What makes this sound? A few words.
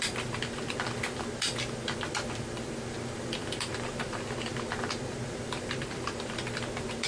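keyboard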